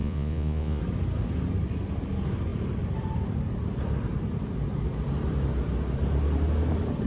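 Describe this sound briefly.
Steady engine and road noise from riding through city traffic.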